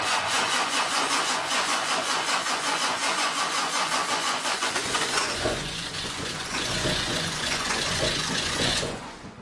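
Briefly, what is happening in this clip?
Ford Powerstroke diesel engine being cranked over by its starter.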